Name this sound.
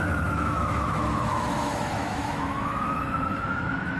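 fire engine siren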